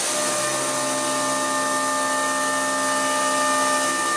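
Ceramic-insert shell mill face-milling an Inconel 718 block on a Hwacheon M4-5AX 5-axis machining center: a steady high hiss, joined less than half a second in by a steady whine of several tones as the cutter engages the metal.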